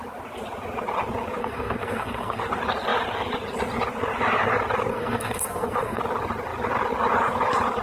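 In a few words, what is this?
honey bee swarm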